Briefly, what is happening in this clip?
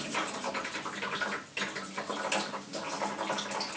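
Kitchen tap running in a thin stream into a shallow tray of water, with scattered splashes and patters as a budgerigar bathes and flaps its wings in it.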